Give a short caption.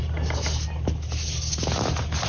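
Dyed baking soda crunching and crumbling under fingers as molded stars and packed powder are pressed and broken. It makes irregular crackling and rubbing, with a few sharper crunches, over a steady low hum.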